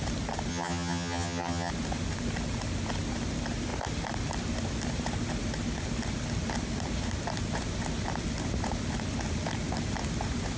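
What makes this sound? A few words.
rabbit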